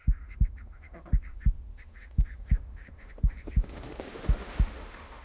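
Intro soundtrack: duck quacking over a steady beat of paired low kick-drum thumps about once a second, with a rushing whoosh swelling about four seconds in.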